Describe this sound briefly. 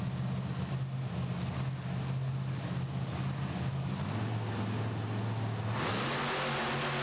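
Monster truck engines.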